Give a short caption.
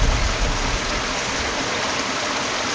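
Steady rushing outdoor ambience.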